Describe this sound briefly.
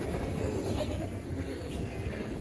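Double-stack intermodal train's well cars rolling past at speed: a loud, steady rumble of steel wheels on rail.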